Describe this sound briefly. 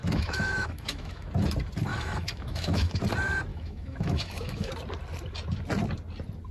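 Becalmed sailboat rocking on a light swell.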